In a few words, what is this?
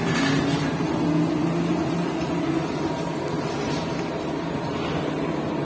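trolleybus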